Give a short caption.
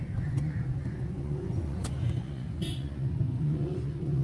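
A steady low rumble of outdoor background noise.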